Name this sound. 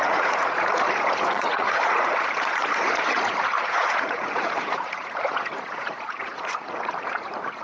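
kayak splashing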